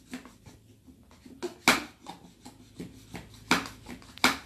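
Hard plastic clacks and knocks of a toy plastic jar and its pusher stick as mango pieces are pressed down inside, with three sharper knocks about one and a half, three and a half and four and a half seconds in.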